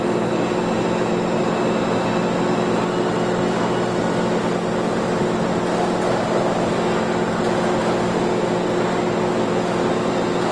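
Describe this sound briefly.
Screw press with a slotted barrel cage running steadily while pressing liquid out through the cage: a continuous mechanical hum with several steady low tones.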